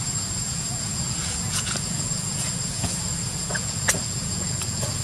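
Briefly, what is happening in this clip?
Insects droning steadily in two high tones over a low rumble, with a few faint ticks.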